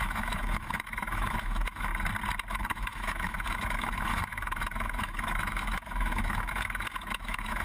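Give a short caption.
Steady rolling noise and constant light rattling from a human-powered moonbuggy's frame and spoked wheels moving over rough dirt and gravel, mixed with wind noise.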